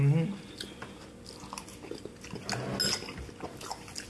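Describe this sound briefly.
A person chewing a mouthful of cooked broccoli and carrots with melted cheese and fried onions, heard close up as soft wet mouth clicks and light crunches.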